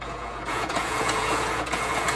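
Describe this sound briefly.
HP OfficeJet inkjet printer running a print job.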